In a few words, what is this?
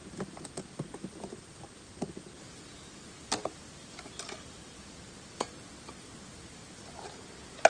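camping gear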